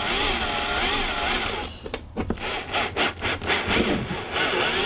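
Cordless drill driving a black drywall screw through a curtain track into the van's sheet metal; the motor whine rises and falls in pitch with the trigger and the load. Around two seconds in it breaks into a run of sharp clicks, then runs again.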